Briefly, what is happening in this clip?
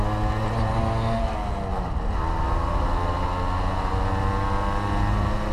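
Suzuki MAX 100's single-cylinder two-stroke engine accelerating hard through the gears. Its pitch climbs in long sweeps and drops back sharply at each of three upshifts.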